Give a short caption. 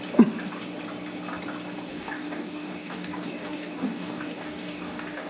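Kittens playing on a rug and wooden floor: scattered light taps and scuffles of paws and a feather wand toy.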